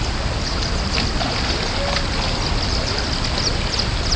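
Outdoor ambience: small birds chirping repeatedly in short, high, falling notes over a steady low rumble.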